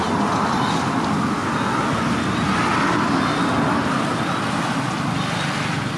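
A motor vehicle passing by, its engine and tyre noise swelling to a peak about two and a half seconds in and then fading.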